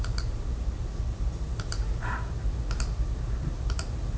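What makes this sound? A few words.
computer mouse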